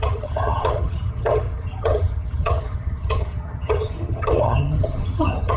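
Sharp clicks at a steady rhythm, a little under two a second, as an M5 tap held in a drill press chuck is turned by hand, cutting threads into an aluminium reel frame.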